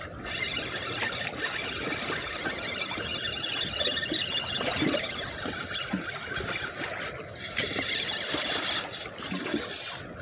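Wind and choppy water slapping against a fishing boat's hull, a steady rushing noise with small irregular splashes.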